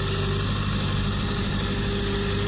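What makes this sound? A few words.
tractor engine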